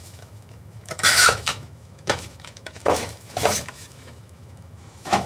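Plastic shrink-wrap being torn off a sealed trading-card hobby box, then the cardboard box opened and its foil packs slid out. The sound is a few short rips and rustles with a sharp snap, the loudest rip about a second in.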